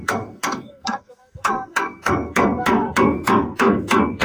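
Hammer blows on metal, about three a second with a brief pause after the first second, each with a slight ring: tapping parts into place in the gear housing of a ZS1115 diesel engine.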